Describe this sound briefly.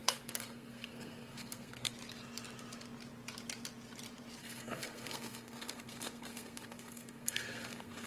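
A clear plastic model-kit sprue being slid back into a resealable plastic bag: soft crinkling of the bag film with scattered light plastic clicks. A faint steady hum runs underneath.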